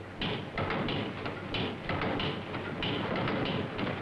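Early experimental Diesel engine on its trial run: a run of irregular mechanical knocks and hissing puffs, about three a second.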